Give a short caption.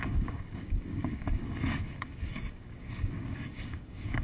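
Paddle strokes and water splashing and lapping against a stand-up paddleboard on calm water, coming and going unevenly, with some wind on the microphone.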